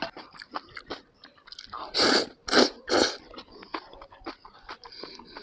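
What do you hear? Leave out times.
A man eating noodles close to the microphone: steady chewing and mouth noises.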